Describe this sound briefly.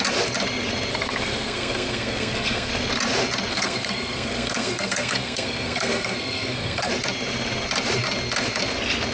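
RepRap 3D printer running a print: its stepper motors whine in steady tones as the print head moves over the part.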